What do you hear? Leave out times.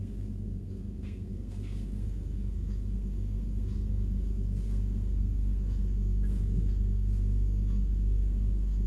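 Steady low hum of room noise, with a few faint light taps scattered through it as a paintbrush dabs on a plastic paint palette and a glass bottle.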